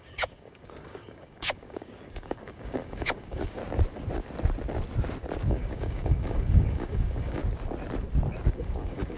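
A horse's hooves beating on a soft dirt arena, the hoofbeats starting about two seconds in and growing louder as it picks up into a lope. Three sharp clicks come before the hoofbeats build.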